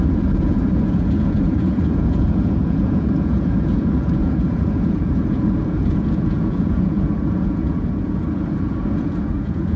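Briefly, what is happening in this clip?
Cabin noise of a Boeing 737-8 MAX landing.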